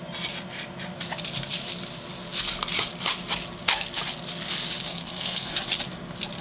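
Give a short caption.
Handling of a steel Special Forces entrenching shovel and its sheath: scattered clicks and taps of metal, with spells of rustling.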